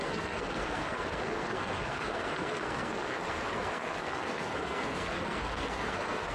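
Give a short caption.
Shallow river running over a rocky bed.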